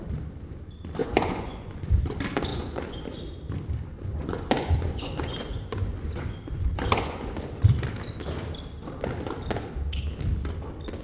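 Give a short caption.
A squash rally: the ball smacking off the rackets and the court walls again and again at an irregular pace, with the players' shoes squeaking on the wooden floor.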